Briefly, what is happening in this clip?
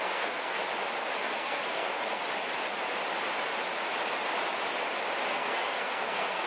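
Heavy rain falling in a steady downpour, an even wash of noise with no let-up.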